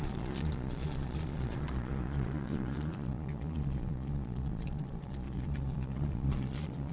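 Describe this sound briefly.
Moving car heard from inside the cabin.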